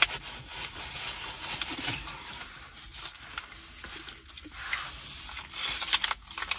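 Soft crinkling and rustling of a plastic juice pouch and a plastic bag being handled, with many small clicks and a brief pitched sound about six and a half seconds in.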